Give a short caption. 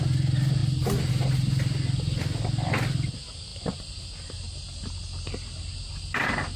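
Steady high insect drone.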